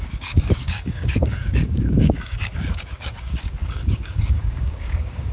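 Dogs on leads panting and snuffling, over repeated low thumps and rumble from a handheld phone carried by someone walking across grass.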